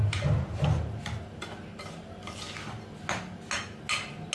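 Hand rubbing oiled fine semolina and cocoa powder together in a glass bowl, a soft gritty rubbing at first. From about three seconds in come four sharp clicks against the glass bowl, roughly two a second, the last the loudest.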